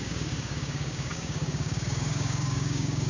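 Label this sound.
engine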